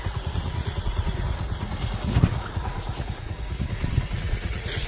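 Small motorcycle engine idling with a steady, fast low putter. A single knock comes about two and a half seconds in.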